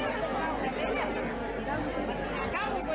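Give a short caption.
Crowd chatter: many voices talking over one another at a steady level, with no single speaker standing out.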